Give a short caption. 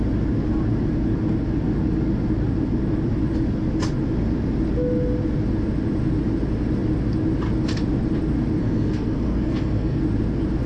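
Steady cabin drone of a Boeing 777-200ER in descent, heard at a window seat over the wing: the Rolls-Royce Trent engines and the rush of air past the fuselage, with a steady low hum. A few faint clicks and one short faint tone sound in the cabin.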